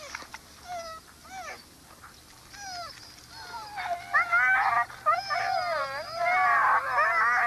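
Husky sled dogs yipping and whining: a few scattered short cries at first, then from about three and a half seconds in many dogs at once in a louder, overlapping chorus of yelps and howls.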